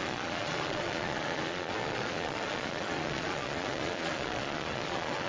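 Foaming water-fountain jet splashing steadily into its basin, an even rushing spatter with no breaks.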